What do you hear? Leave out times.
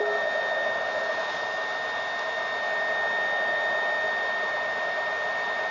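BioLite CampStove's built-in fan running steadily, forcing air into the fire burning in the chamber.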